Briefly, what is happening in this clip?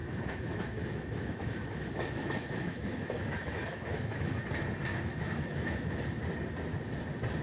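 Passenger train running along the track, heard from inside the coach: a steady rumble of wheels on rail with frequent clicks from the rail joints and a steady high whine.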